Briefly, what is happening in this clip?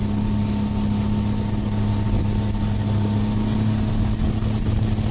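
Mercury outboard motor running steadily at speed, towing a rider on a rope behind the boat; a constant, unbroken hum.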